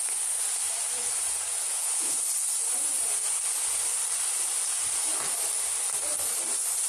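Cabbage and rice-flour pakora batter deep-frying in hot oil: a steady sizzle with scattered small pops. The sizzle swells as fresh batter goes into the oil, at the start and again about two seconds in.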